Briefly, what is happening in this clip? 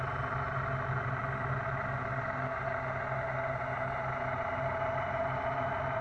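Milling head of a Giddings & Lewis vertical turning center's Y-axis attachment face-milling a metal workpiece: a steady whine from the spindle and cutter over a low machine hum.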